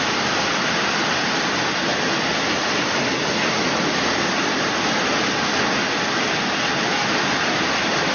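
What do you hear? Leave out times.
Hailstorm: heavy rain and hail pouring down in strong wind, a loud, steady rushing noise.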